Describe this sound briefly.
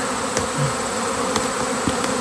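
Honeybee swarm in flight: a steady hum of many bees on the wing, with a few faint clicks.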